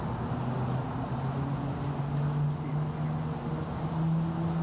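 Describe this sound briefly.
Portland Aerial Tram cabin in motion: a steady rushing ride noise, with a whine that slowly rises in pitch.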